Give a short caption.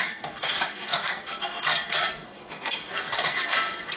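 Metal meat grinder attachment on a KitchenAid stand mixer being fitted and handled at its stuffing tube.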